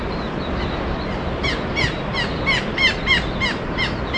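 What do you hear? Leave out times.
Birds calling.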